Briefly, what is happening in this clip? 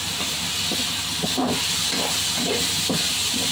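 Sliced chorizo and diced carrots sizzling in a pan with a steady frying hiss, while a spatula stirs and scrapes against the pan in short strokes.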